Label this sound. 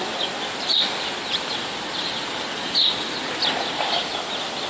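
bird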